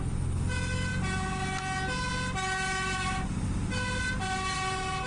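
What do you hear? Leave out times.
Fire engine's two-tone siren alternating steadily between a high and a low note, breaking off briefly a few times, heard from inside the cab over the truck's engine running.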